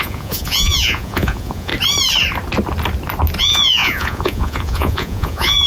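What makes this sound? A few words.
kitten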